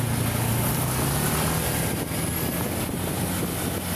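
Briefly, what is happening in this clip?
Motorcycle engine running while being ridden, heard from the rider's seat.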